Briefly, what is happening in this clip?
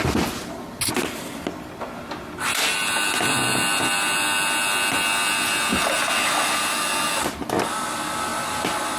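Canon Pixma TR7620a's automatic document feeder and scanner working through a page.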